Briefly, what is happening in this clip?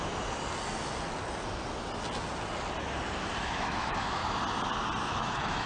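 Steady rush of water pouring over a river weir, a continuous loud roar with no pitch.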